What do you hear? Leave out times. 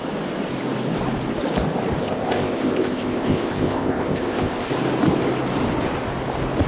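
Rushing whitewater of Class II/III rapids around a whitewater kayak, with wind noise on the camera's microphone.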